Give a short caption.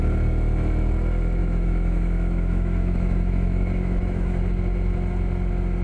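Honda PCX160 scooter's single-cylinder four-stroke engine running steadily while riding.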